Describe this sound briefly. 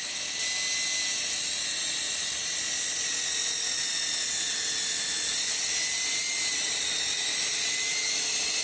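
DeWalt miter saw running with a steady whine that wavers in pitch, its spinning blade cutting slowly down through a thick wooden board.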